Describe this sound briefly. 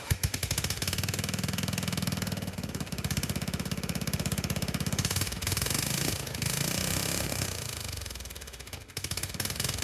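Briggs & Stratton 13.5 hp single-cylinder flathead mower engine running with its muffler removed, so the exhaust port is open and its firing pulses come through sharp and unmuffled. It is revved up and down several times.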